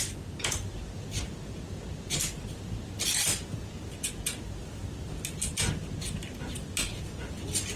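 Pastel pencil scratching on sanded pastel mat paper in quick, short, irregular strokes, faint and close, with a soft thump near the end.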